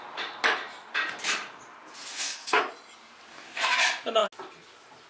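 Cleaver chopping on a round wooden chopping block: about eight sharp, irregularly spaced knocks.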